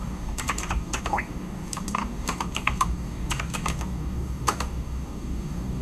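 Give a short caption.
Computer keyboard typing a terminal command: quick keystrokes in several short bursts.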